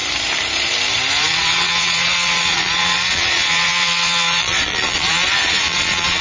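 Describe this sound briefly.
Chainsaw running, its engine revving up and down again and again as it cuts into tree branches.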